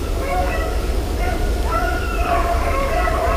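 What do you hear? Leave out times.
Beagles baying in overlapping, drawn-out notes, the voice of hounds running a rabbit, over a steady low rumble.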